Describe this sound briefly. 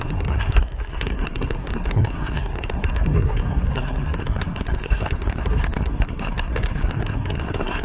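Steady rumbling ride noise with many small rattles and clicks throughout, from a vehicle moving over the spillway.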